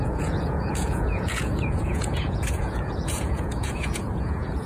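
Small birds chirping in short, scattered calls over a steady low rumble, with a few sharp ticks.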